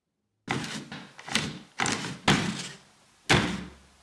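A brush being swept over an iMac G5 logic board. After silence, it makes about six quick strokes beginning about half a second in, each starting sharply and trailing off, with a short pause before the last one.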